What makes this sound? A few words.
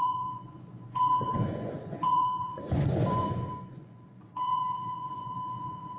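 chime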